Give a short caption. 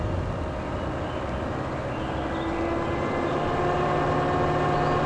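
Engines of a convoy of jeeps driving, a steady drone that grows gradually louder.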